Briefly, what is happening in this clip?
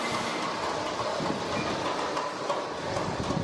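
Automatic PDQ Tandem RiteTouch car wash at work: large rotating wraparound brushes scrubbing the car amid spraying water, over a steady machine hum with a faint whine.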